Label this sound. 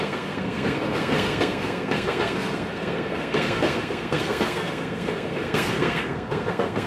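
passing train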